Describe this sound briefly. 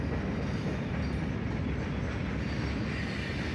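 Freight cars of a Norfolk Southern manifest freight train rolling past close by: a loud, steady rumble of wheels on rail, with brief high-pitched wheel squeals now and then.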